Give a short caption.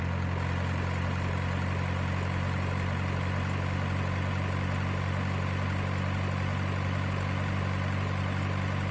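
Heavy diesel truck engine running steadily.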